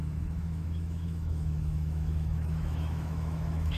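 Steady low mechanical hum, like a motor or engine running, with an even level and no changes.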